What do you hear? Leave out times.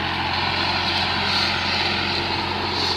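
Diesel engine of a Manitou Maniscopic telehandler running steadily as it carries a wrapped round bale in its bale clamp.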